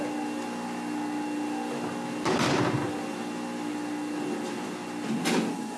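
A cupboard door banging shut about two and a half seconds in, then a lighter knock near the end, over a steady hum.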